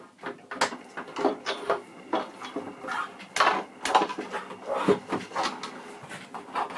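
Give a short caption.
Irregular clicks, taps and clatter of a screwdriver working the rear-cover screws of a Super 8 projector, with tools and small parts set down on the workbench.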